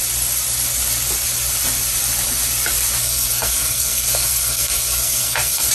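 Garlic chives sizzling in a hot frying pan as they are pushed in from a bowl with a wooden spatula, with a few sharp knocks of the spatula against the bowl and pan. Near the end a voice gives one long sound falling in pitch.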